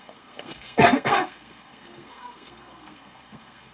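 A man's short cough, two quick bursts close together about a second in; the rest is faint room sound.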